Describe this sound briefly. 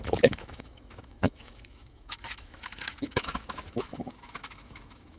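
Household items and clothing being handled.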